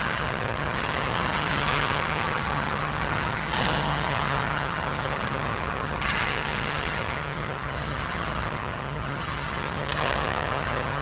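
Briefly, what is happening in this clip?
Ice hockey play on a rink: a steady wash of game noise.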